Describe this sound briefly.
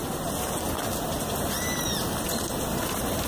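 Outdoor ambience: a steady background hiss with a few short, arched bird chirps scattered through it.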